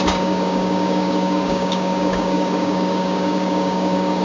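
Steady electrical hum from the powered-up bench test equipment, with a few faint clicks as the signal generator's frequency dial is turned by hand.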